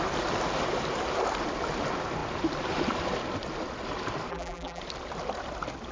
Waves crashing against a rocky shoreline at Lake Biwa north of Chomeiji.